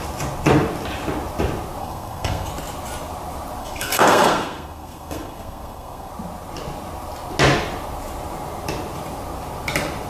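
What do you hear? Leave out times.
Wooden MDF kit panels and circuit boards being handled and set down on a cutting mat: a handful of light knocks and clatters.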